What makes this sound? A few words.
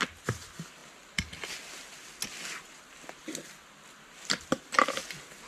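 hand tool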